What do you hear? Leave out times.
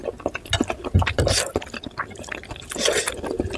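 Close-miked wet chewing, lip smacks and mouth clicks of someone eating oily mutton fat curry and rice by hand, with sticky squelching of fingers in the curry-soaked rice.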